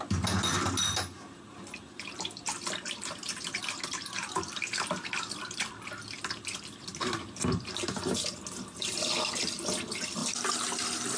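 Kitchen tap running into a bowl of water in a sink while hands swish and rub pieces of raw meat, washing them with salt, with splashing.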